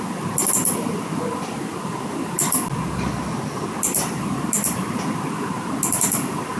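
Computer mouse clicks against near silence: short sharp clicks, mostly in quick pairs or threes like double-clicks, coming every second or two.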